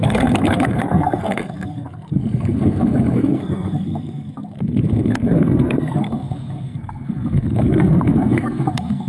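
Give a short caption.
Scuba breathing through a regulator underwater.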